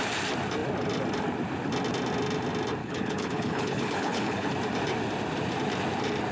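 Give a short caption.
Boat's outboard motor running steadily, mixed with water rushing and splashing from a hippo charging through the shallows.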